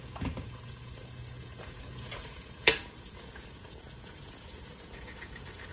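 Curry paste and coconut milk sizzling faintly in a stainless steel pot over low heat, with a sharp knock about two and a half seconds in, like a metal spoon against the pot.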